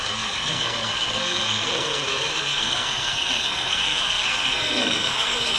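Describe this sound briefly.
HO-scale model diesel locomotives running along the layout track toward the microphone: a steady mechanical whir of motors, gears and wheels on rail that grows gradually louder as they approach.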